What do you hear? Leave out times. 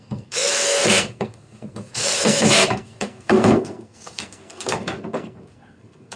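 Cordless drill driving pocket-hole screws into pine boards in several short bursts of motor whine, with small knocks of wood and screws being handled in between.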